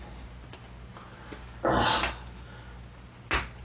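A single sharp plastic click, about three and a half seconds in, as the pull-ring seal is torn off the spout of a heavy whipping cream carton.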